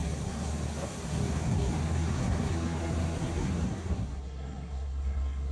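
Vintage air-cooled Volkswagen bus engine running steadily on the road, heard from inside the cabin as a low, even drone with road and wind noise.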